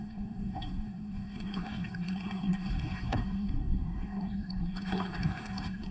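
Water splashing and trickling at the side of a small aluminium boat as a hooked fish is drawn up to the surface, over a steady low hum. There is a sharp click about halfway through.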